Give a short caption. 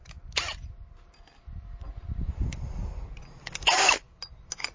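Corded electric drill boring into the brick wall at the gate's latch post.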